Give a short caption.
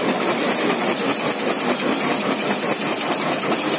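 Rotary plastic bottle-cap compression machine running steadily, a continuous mechanical noise with a fast, even pulsing and a strong hiss.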